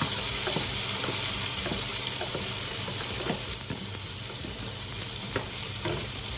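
Bacon fat sizzling in a frying pan as drained spaghetti is tipped in and stirred. Scattered light clicks of the utensil against the pan sound over the hiss, which eases slightly toward the end.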